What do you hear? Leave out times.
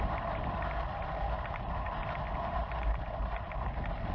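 A vehicle's engine running steadily as it rides along a trail, under a low rumble.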